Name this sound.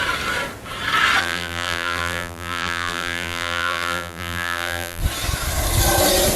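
ladle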